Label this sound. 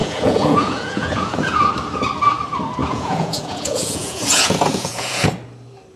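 central vacuum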